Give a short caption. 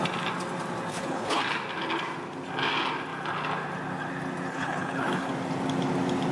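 Large American engine lathe running, its boring bar cutting metal inside a workpiece on the spinning faceplate under a stream of coolant: a steady machine hum under the noise of the cut.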